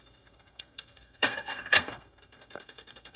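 Mustard seeds in hot peanut oil in a nonstick pot starting to pop and crackle: the first pops as the oil comes up to heat over medium heat. Two sharp pops about half a second in, a louder clink around the middle, then a run of faint quick ticks.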